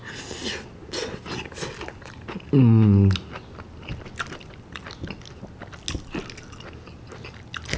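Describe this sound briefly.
Close-up chewing of mouthfuls of meat and lettuce from a burrito bowl: many small wet mouth clicks and crunches.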